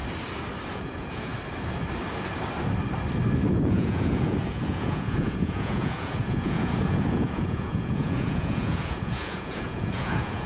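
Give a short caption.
Container freight train rolling past: the wagons' wheels rumble and clatter on the rails, the sound swelling and fading in waves as the wagons go by.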